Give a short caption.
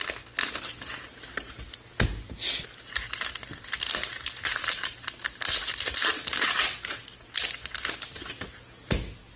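Topps Allen & Ginter trading card pack wrappers being torn open and crinkled by hand, in repeated spells of crackling. A few sharp knocks stand out, about five in all.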